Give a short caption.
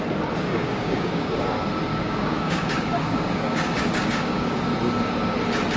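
Boeing 737-8 MAX's CFM LEAP-1B jet engines running at taxi power.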